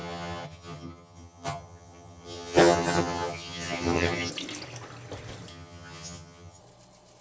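Hot water from a saucepan of boiled edamame poured through a metal colander into a stainless steel sink, with the tap running. The splashing starts suddenly about two and a half seconds in and fades away over the next few seconds, after a steady rushing sound stops early and a single click.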